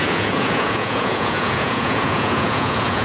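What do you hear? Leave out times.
Double-stack intermodal container train rolling past at close range: a steady rumble of steel wheels on the rails with the clickety-clack of wheels passing over rail joints.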